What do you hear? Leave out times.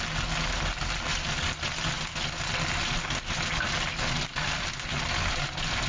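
Chicken intestines deep-frying in hot oil: a steady sizzle with many small crackles as the pieces cook down until dry and crisp.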